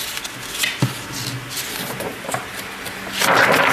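Hands handling the pages of a large book: a few light taps and rubs on the paper, then a page turned over with a loud paper rustle about three and a half seconds in.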